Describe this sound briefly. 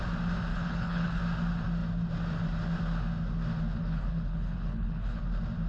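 A car driving at a steady speed: an even, unbroken drone of engine and tyre noise with a constant low hum.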